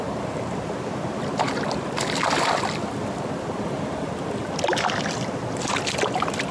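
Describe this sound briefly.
Water splashing as a hooked smallmouth bass thrashes at the surface while it is reeled in.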